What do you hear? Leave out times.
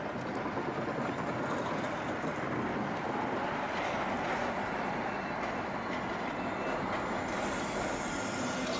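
Alstom Citadis tram rolling past close by on its rails.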